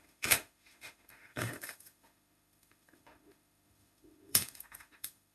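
Jewelry pliers and a metal jump ring clicking against a charm chain: about four light metallic clinks spread over several seconds as the jump ring is worked closed.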